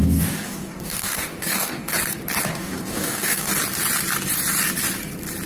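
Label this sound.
bubble wrap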